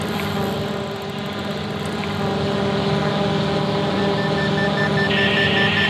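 Camera drone's propellers whining steadily and growing louder. About four seconds in, a rapid beeping starts: the drone's low-battery warning.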